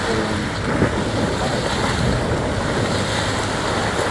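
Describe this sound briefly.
Steady rush of the swollen Neckar in flood running fast past the riverbank, with wind buffeting the microphone.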